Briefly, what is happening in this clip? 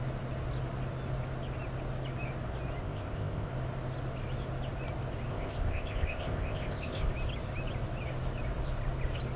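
Outdoor ambience.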